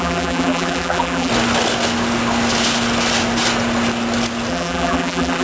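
A steady mechanical hum with a constant noisy background, and a few light metal clicks from the smoker's wire grate being handled.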